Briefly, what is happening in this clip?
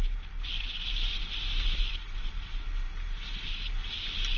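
Mountain bike running fast down a gravel trail: wind rumbling on the microphone and tyres crackling over loose gravel.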